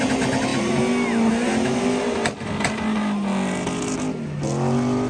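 A car engine revving hard as the car drifts in a cloud of tyre smoke, held at high revs and slowly sagging, then dropping and rising again near the end, over a haze of tyre noise. Two sharp cracks about halfway through.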